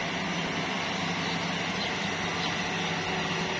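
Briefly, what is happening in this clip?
Yanmar YH700 crawler combine harvester running steadily, its diesel engine and threshing machinery working while it harvests rice in a flooded paddy.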